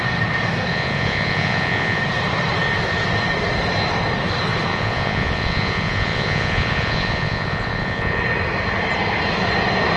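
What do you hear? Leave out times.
Fighter jet engine running at taxi power: a steady high whine over a rushing noise.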